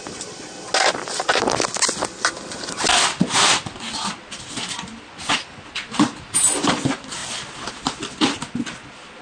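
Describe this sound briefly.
A packed cardboard carton holding an MDF cabinet, dropped again and again onto a hard floor.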